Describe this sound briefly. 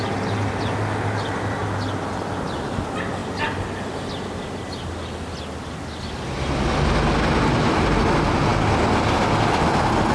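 Traffic noise from cars on a city street.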